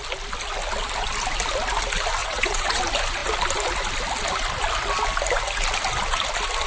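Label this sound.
stream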